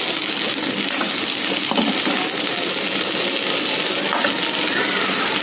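Okra frying in oil in a kadhai, sizzling steadily while a metal spoon stirs it. A few light clicks of the spoon against the pan.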